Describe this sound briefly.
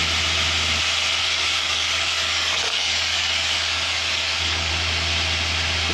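Chopped tomatoes, onion and spices sizzling steadily in hot oil in an aluminium pot, with a couple of brief knocks as raw chicken pieces go into the pot.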